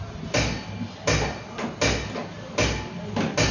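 A screwdriver backing a screw out of a Honda Activa scooter's plastic floor panel: about six short scraping creaks, one with each twist, about three-quarters of a second apart.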